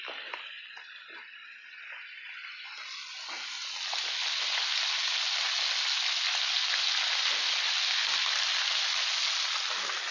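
Breaded crappie deep-frying in a pot of hot peanut oil, the oil bubbling and sizzling hard. The sizzle grows much louder about three seconds in and then holds steady, with a few light knocks in the first couple of seconds.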